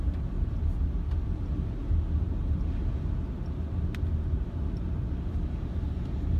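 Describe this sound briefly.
Steady low rumble of a car driving on a wet road, heard from inside the cabin, with a few faint ticks now and then.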